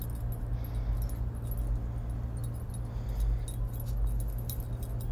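Light metallic jingling: small metal pieces clinking together in irregular clusters of short, sharp clicks, over a steady low rumble.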